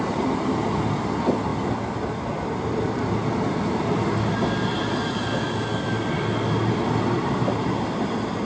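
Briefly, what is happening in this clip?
ScotRail Class 385 electric multiple unit moving along the platform: a steady rumble of wheels on rail.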